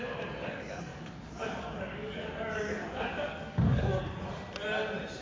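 Indistinct voices of people talking in a large gym hall, with one heavy, low thud about three and a half seconds in.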